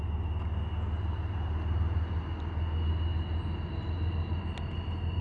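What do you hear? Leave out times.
CSX diesel freight train running on the line: a steady low drone with rail noise, and a faint steady high whine above it.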